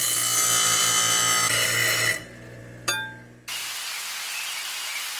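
Power grinder grinding a hand-forged steel axe head: a steady whine over a pulsing hum that stops about two seconds in. A single metallic clink rings out about a second later, and then a steady hiss takes over.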